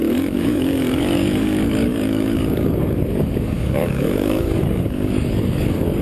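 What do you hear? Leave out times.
Dirt bike engine picked up by a helmet camera, revving up and down with the throttle and gear changes as it is ridden around a motocross track.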